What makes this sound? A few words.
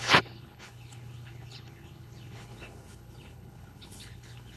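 bird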